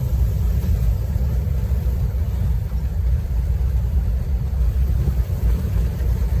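A steady low rumble with no other clear sound over it.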